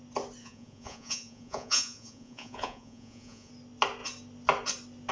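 Kitchen knife cutting peeled king prawns on a plastic cutting board: about a dozen short, sharp knocks of the blade on the board at an uneven pace.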